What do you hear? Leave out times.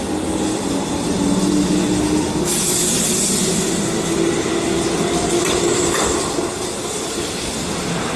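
Keihan 2400 series electric train standing with a steady low hum.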